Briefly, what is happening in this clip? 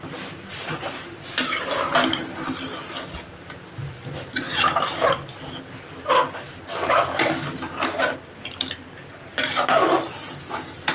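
Spoon stirring chicken curry in an aluminium pressure cooker, scraping along and clinking against the pot's side in irregular strokes.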